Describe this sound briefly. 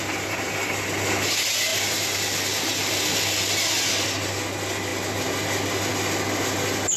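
Metal lathe running steadily as it turns a large steel shaft down to bearing size, with a constant low hum. Stretches of cutting noise come and go as the tool passes over the steel.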